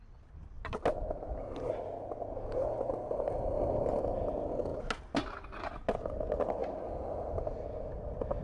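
Skateboard wheels rolling over concrete in a steady rumble, with sharp clacks of the board about half a second in and several more around four and a half to five and a half seconds in.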